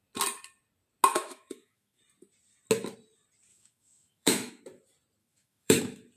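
Solimo airtight steel containers with blue clip-lock plastic lids being closed and stacked: about six separate sharp clicks and clunks, roughly a second apart, as the lids are pressed on and the containers are set down on one another.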